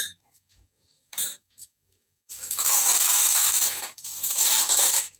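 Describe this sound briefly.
Crisp hollow gupchup (panipuri) shells being cracked open with a thumb in a few sharp cracks.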